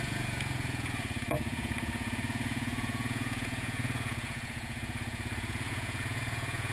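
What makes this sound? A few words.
ATV engine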